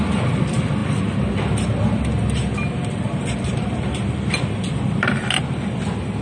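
Knife cutting a cucumber held over a bowl, with cucumber pieces dropping onto fried pempek: a string of faint ticks and clicks. The loudest clicks come as a pair about five seconds in, with one more near the end.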